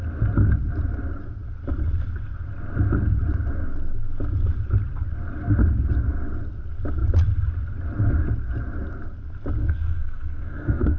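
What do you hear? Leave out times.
Rowing single scull moving through the water at steady-state pace, heard from on the boat.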